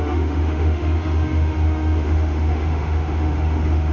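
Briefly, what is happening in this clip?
BOMAG BW 212 D-40 single-drum road roller's diesel engine running steadily as the roller drives over the gravel, a deep drone with a fast low flutter.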